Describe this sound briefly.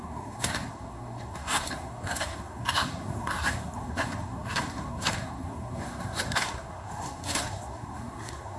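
Hand pruning shears snipping through small branches: a string of short, sharp cuts at irregular intervals, about fifteen in all.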